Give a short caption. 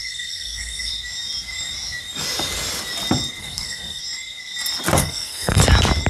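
A steady, high-pitched chorus of night insects, crickets or similar, throughout, with scattered sharp knocks and thuds of footsteps and handling on debris-strewn floors.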